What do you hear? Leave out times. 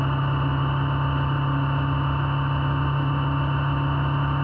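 Kawasaki Vulcan S parallel-twin engine heard from on the bike.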